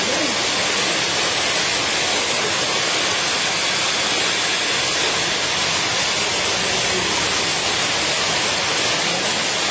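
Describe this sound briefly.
Heavy rain pouring down in a steady, even hiss, with water streaming off the edge of a corrugated roof.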